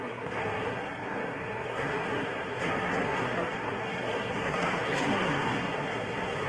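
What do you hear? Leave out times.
British Rail Class 37 diesel-electric locomotive approaching with a freight train, its English Electric V12 engine growing steadily louder.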